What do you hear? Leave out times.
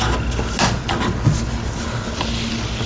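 Sticker paper crackling as a planner sticker is peeled up and moved on the page.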